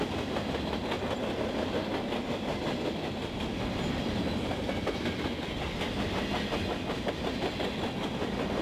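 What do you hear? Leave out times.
Freight train's covered hopper cars rolling past close by: a steady rumble of steel wheels on rail with rapid clickety-clack over the rail joints.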